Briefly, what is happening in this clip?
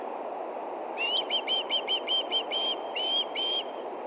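Osprey calling.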